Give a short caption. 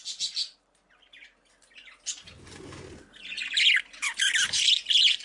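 Female budgerigar chirping and squawking in rapid runs of sharp, high chirps, broken by short pauses.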